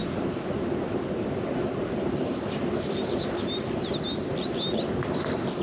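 Outdoor ambience: small birds chirping in quick high twitters over a steady rushing noise.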